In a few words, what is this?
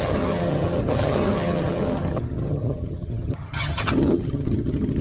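motorcycle exhaust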